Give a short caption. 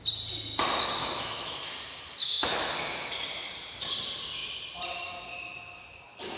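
Badminton doubles rally: sharp racket strikes on the shuttlecock, echoing in the hall, with shoes squeaking on the court floor.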